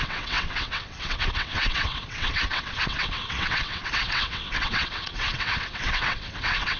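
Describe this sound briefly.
Steady panting in a fast, even rhythm, breath after breath, while snowshoeing.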